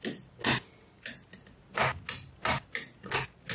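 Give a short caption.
Small magnetic balls clicking and snapping together as rows of balls are pressed onto a growing block, in rapid irregular clicks, with a few longer stretches of rattling as many balls shift at once.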